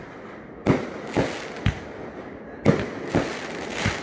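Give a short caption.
A multi-shot aerial firework cake firing from the ground, its shots bursting overhead as a run of sharp bangs.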